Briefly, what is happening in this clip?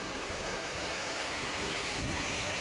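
Wind.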